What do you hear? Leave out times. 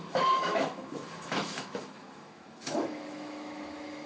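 KMS 666 button-setting machine running.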